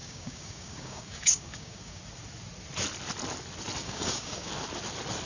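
Irregular crunching and scuffing footsteps on dry leaves and dirt, starting about halfway through, after a single sharp high-pitched tick about a second in.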